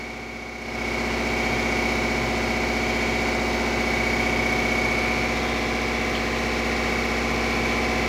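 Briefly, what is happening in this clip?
A motor running steadily.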